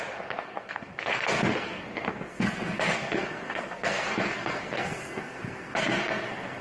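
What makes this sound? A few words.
fireworks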